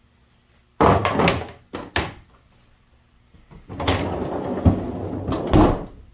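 A clatter of plastic in a refrigerator's freezer drawer, then two small clicks. The drawer rolls along its rails and shuts with a sharp knock about five and a half seconds in.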